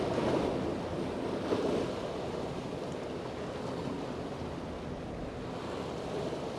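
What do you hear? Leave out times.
Steady rush of wind and water.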